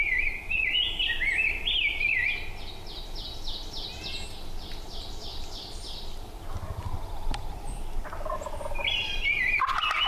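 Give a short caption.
Wild turkey gobbler gobbling.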